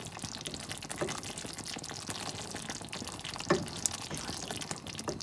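Thick tomato sauce simmering in a pan as a wooden spoon stirs it: a steady, soft bubbling with a few sudden plops of bursting bubbles, the loudest about two-thirds of the way in.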